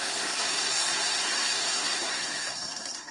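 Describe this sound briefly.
MAP gas torch burning with a steady hiss, heating a small water-hardening tool steel key red hot for hardening.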